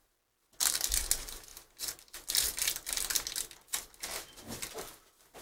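A foil trading card pack being handled and torn open by hand: soft, irregular crinkling and tearing starting just under a second in.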